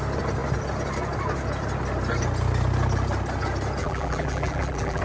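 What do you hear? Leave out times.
Detroit Diesel 2-71 two-cylinder two-stroke diesel engine of an Allis-Chalmers HD5 crawler dozer running steadily as the machine moves.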